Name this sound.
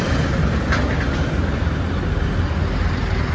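road traffic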